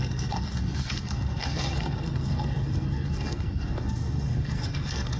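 A steady low rumble, with scattered short crunching clicks of dogs eating dry kibble from plastic bowls.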